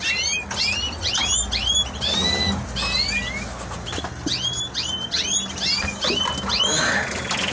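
Many caged canaries chirping: a constant stream of short, quick calls, with a buzzing trill starting near the end.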